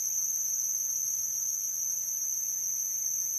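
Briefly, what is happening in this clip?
Steady high-pitched whine or buzz with a faint low hum beneath it, unchanging throughout.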